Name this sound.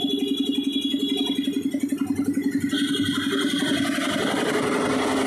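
air compressor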